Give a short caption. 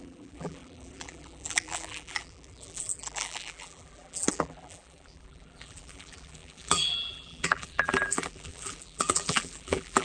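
A metal spoon stirring and scraping in a stainless steel bowl, mixing chopped green onion and garlic with seasonings, with irregular clinks against the bowl.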